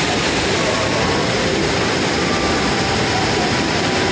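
Steady rush of a curtain waterfall: water falling in a wide sheet onto the streambed below.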